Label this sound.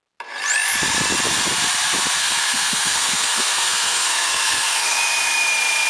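drill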